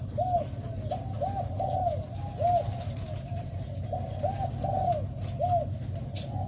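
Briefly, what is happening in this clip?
Spotted doves cooing: a steady stream of short, arched coo notes, several birds overlapping, over a steady low hum.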